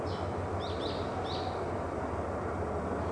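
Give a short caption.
Small birds chirping, short calls repeated in little clusters throughout, over a steady low outdoor rumble.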